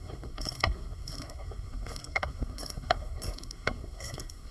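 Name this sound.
ratchet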